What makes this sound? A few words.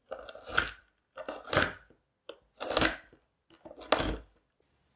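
food preparation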